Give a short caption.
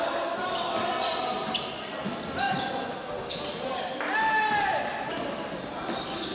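Sounds of a basketball game in a large echoing gym: a basketball bouncing on the hardwood floor, short sharp squeaks of sneakers on the court, and players calling out.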